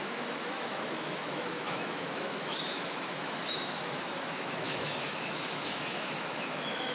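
Steady rushing hiss of a tropical greenhouse's ambience, with a few faint, short, high bird chirps scattered through it.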